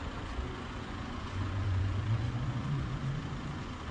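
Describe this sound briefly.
Street traffic.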